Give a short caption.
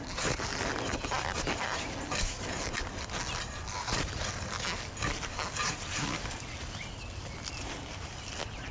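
Shovel blade stabbing and scraping into loose garden soil.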